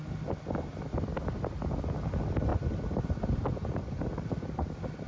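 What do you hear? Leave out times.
A small open motorboat's engine running steadily under way, a constant low drone, with wind buffeting the microphone in irregular gusts.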